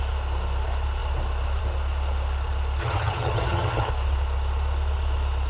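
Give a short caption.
Massey Ferguson MF50E backhoe's Perkins diesel engine running steadily, a constant low rumble with no change in speed.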